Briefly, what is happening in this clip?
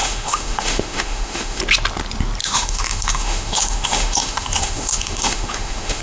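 Close-miked ASMR mouth sounds of a person chewing food: a run of irregular short clicks and smacks from the lips, teeth and tongue.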